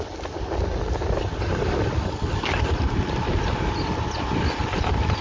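Wind rushing over the microphone and tyre rumble of a road bike rolling along a forest road, with a single sharp click about halfway through.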